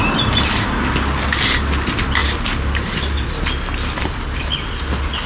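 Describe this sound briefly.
Outdoor city street ambience while walking up a cobbled lane: a steady low traffic rumble, scattered footsteps, and faint bird chirps.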